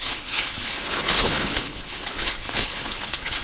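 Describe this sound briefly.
Black plastic garbage bags being shifted about in a metal dumpster: irregular rustling and crinkling of the plastic, with knocks and scrapes against the steel walls.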